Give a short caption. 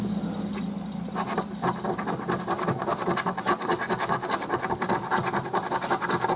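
Silver scratch-off coating on a lottery scratch card being scratched away in quick rapid strokes.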